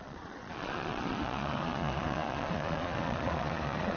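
Mountain stream rushing over rocks in small cascades: a steady rushing of water that grows louder about a second in.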